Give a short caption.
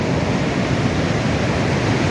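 River water pouring over a weir.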